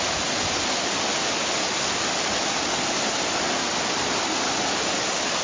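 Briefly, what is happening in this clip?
Waterfall: many thin streams of water falling over a rock face and splashing into a pool, a steady hiss with no change.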